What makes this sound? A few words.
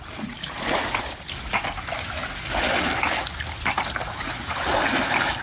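splashing water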